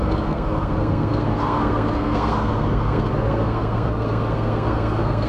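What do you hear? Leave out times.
Car engine and road noise heard from inside the cabin, a steady hum whose engine tones shift now and then as the car takes the bends.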